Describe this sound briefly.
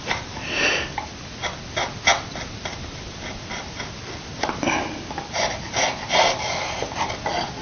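Narrow chisel scraping along a pre-cut dado groove in thin plywood, a quiet, irregular run of small scratches and ticks. It is picking torn wood fuzz out of the groove so the panel will fit.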